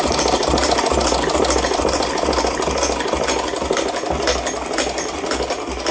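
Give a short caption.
USHA straight-stitch sewing machine running.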